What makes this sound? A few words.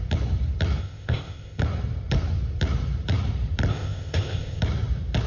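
basketball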